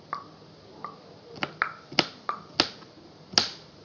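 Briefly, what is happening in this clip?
Kitchen knife striking a white cutting board while dicing pineapple into small pieces: about a dozen sharp, irregular knocks.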